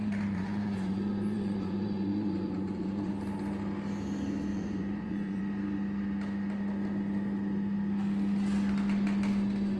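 Jean Tinguely's motor-driven kinetic sculpture 'Lola T. 180', built from race-car body panels, running: a steady electric motor hum with its metal parts clicking and rattling now and then, most densely about seven and a half to nine and a half seconds in.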